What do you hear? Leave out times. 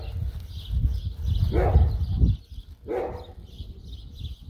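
A dog barking repeatedly in short barks, some coming in quick runs of three or four.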